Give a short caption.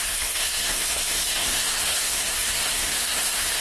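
Sourdough bread chunks steadily sizzling as they toast in olive oil on a preheated grill pan.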